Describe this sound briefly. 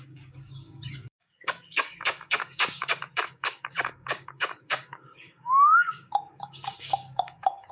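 Kissing sounds between a man and an Indian ringneck parakeet, beak to lips.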